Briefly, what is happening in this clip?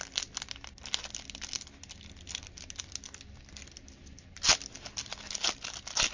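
Shiny wrapper of a 1992-93 Fleer Ultra hockey card pack crinkling as it is worked open by hand.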